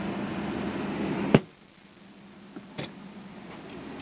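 Steady hum inside the cabin of a running SUV, cut short by one sharp knock about one and a half seconds in, after which it is much quieter; a faint click follows near the end.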